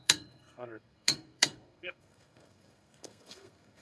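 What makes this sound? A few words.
ratchet wrench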